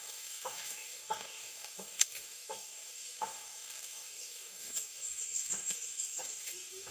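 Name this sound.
trilling call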